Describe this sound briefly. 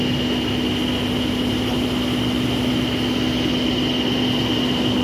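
Self-loading concrete mixer's diesel engine running steadily as the machine drives slowly through shallow water, with a steady low hum and a high whine.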